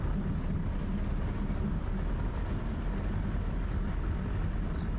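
Motor vehicle running on the road, a steady loud mix of engine and road noise with no break.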